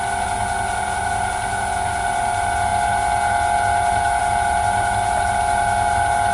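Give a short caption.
Vintage metal lathe running with a steady whine from its motor and drive.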